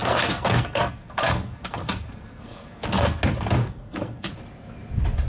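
Metal hand tools knocking and rattling as they are moved about on a workbench, a dozen or so short, sharp clatters at uneven intervals.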